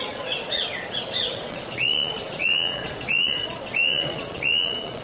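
A bird calling over a steady background hum of ambience: a few scattered chirps, then a run of five short, identical chirps evenly spaced, each rising and then dropping slightly in pitch.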